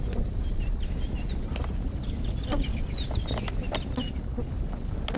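Wind rumbling on the microphone, with faint bird chirps and two sharp clicks near the end.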